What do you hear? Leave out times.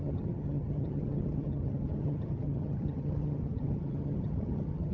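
Steady road and engine noise heard inside a car's cabin while driving at speed, a low, even rumble.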